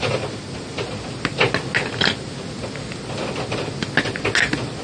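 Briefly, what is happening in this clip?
Scattered small plastic clicks and taps, irregular and fairly faint, from handling a 2005 Furby as batteries are fitted into its battery compartment.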